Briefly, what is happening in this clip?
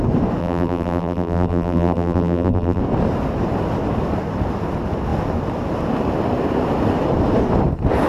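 Loud, steady wind buffeting a GoPro Hero 3's microphone while riding a horse. It is a dense low rumble with no clear hoofbeat rhythm, briefly dropping away a few times.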